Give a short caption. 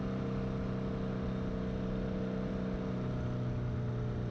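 Kawasaki GT 550 café racer's inline-four engine running under way at steady revs.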